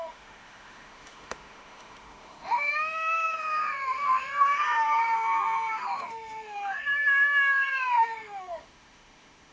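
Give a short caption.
Cats caterwauling: long, drawn-out, wavering yowls that rise and fall in pitch, in three bouts with short pauses between, the voices at times overlapping. The uploader takes it for a mating serenade.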